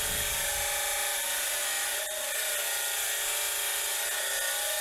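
Abrasive cutoff wheel on a Baldor buffer motor grinding a steel knife blank, a steady grinding hiss with a faint whine running through it. It cuts off suddenly near the end as the blade comes off the wheel.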